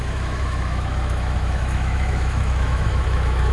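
Lada Niva Legend's 1.7-litre four-cylinder petrol engine idling, a steady low hum that grows gradually louder.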